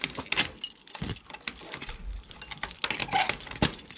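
Irregular rattling and clinking, with a few dull knocks.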